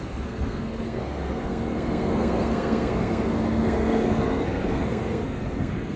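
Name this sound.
vehicle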